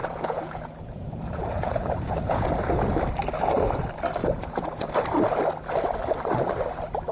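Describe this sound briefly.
A hooked ladyfish thrashing and jumping at the surface beside a kayak, water splashing in irregular bursts throughout, with water slapping against the kayak's hull.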